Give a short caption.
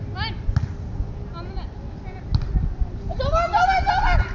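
Volleyball being played on sand.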